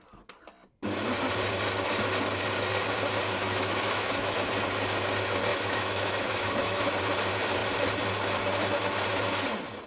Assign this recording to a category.
Sound effects > Objects / House appliances